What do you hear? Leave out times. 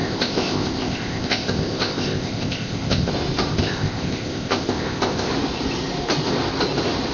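JR E217-series electric commuter train passing close by, its wheels clattering over rail joints in a continuous run of clicks.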